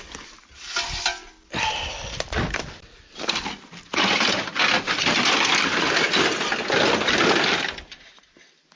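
Rustling with cracks and crunches of dry wood and brush. It starts suddenly about one and a half seconds in, grows louder and denser about three and a half seconds in, and stops abruptly near the end.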